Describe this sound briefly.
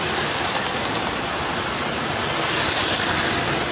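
Model trains running on a multi-track layout: a steady, hissing rattle of small wheels on rail joints and the hum of their motors.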